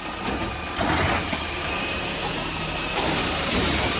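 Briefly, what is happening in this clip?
Garbage truck running steadily, with a series of irregular metal clanks and bangs.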